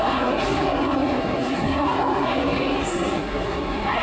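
A woman's voice lecturing, with steady background noise under it.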